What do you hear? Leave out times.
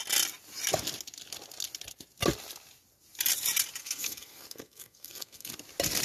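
Plastic bag crinkling and rustling in bursts as a Trangia stove set is unwrapped and unpacked, with sharp clicks of the strap buckle and the aluminium parts now and then.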